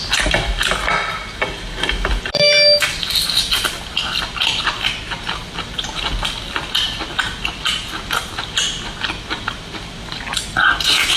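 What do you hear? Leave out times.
Close-miked eating of garlic-topped lobster by hand: wet chewing and mouth clicks, with small taps and clicks of shell and plate, many sharp clicks in quick succession.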